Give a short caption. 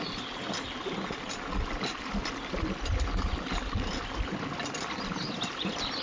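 Thin stream of water from a miniature hand pump splashing into a small water-filled basin, with many light clicks and knocks from the pump handle being worked.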